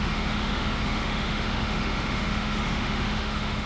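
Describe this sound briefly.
Fire truck's diesel engine running steadily close by.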